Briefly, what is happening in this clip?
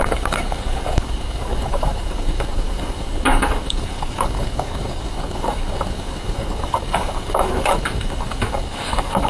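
Handling noises from an R/C boat's plastic hull and its wiring and connectors: scattered light clicks and knocks over a steady background hiss.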